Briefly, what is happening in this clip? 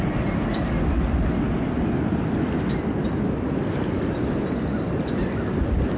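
Small waves lapping against a rocky river shore: a steady wash of water noise.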